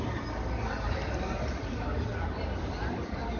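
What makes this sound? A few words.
voices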